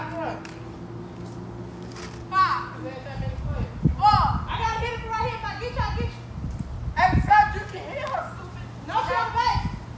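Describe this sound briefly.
Children and teenagers shouting and calling out to each other during a backyard ball game, with laughter and a few sharp knocks, over a low steady hum.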